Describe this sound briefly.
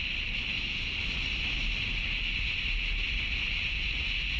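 Steady rush of wind and road noise from a vehicle driving down a snow-covered mountain road, with a low rumble underneath.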